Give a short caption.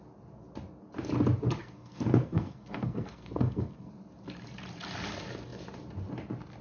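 Sponges squeezed and pressed in a plastic tub of soapy water: clusters of wet squelches, with hissing spells of water streaming out of the sponges in between.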